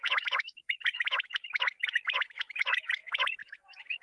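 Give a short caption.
Common quail calling.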